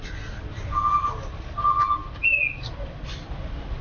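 Whistling: two short notes at the same pitch about a second apart, then a brief higher note that falls, over a steady low rumble of traffic.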